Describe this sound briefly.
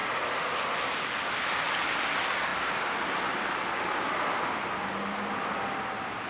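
Steady city traffic noise as a Kenworth semi tanker truck and cars drive past: engine and tyre noise from the passing vehicles.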